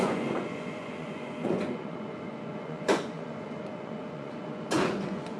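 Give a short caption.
Pneumatic sliding doors of a JR Kyushu 811 series electric train closing.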